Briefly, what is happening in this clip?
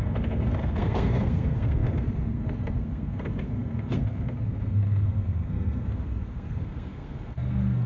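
City bus engine and tyre rumble heard from inside the moving bus, with a few sharp knocks or rattles along the way.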